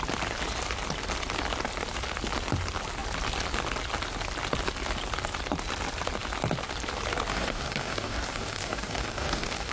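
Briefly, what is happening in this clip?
Rain falling on an umbrella: a steady patter, with larger single drops ticking sharply on the canopy at irregular moments.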